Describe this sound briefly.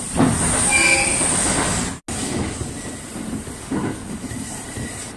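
Local train running along the track, heard from on board: a steady rumble with clicks of wheels over rail joints and a thin high squeal of wheel flanges on the tight curves.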